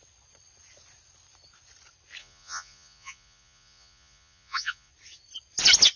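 A young macaque biting and chewing a green mango, heard as scattered short crisp clicks, with a loud short crackle about five and a half seconds in. A steady high insect buzz runs underneath.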